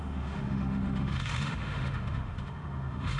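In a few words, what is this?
car engine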